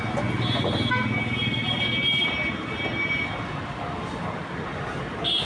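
Steady street traffic rumble with indistinct voices in the background.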